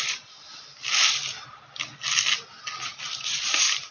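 Rustling and rubbing of a light brasso saree's fabric as it is unfolded and spread by hand, in several short bursts.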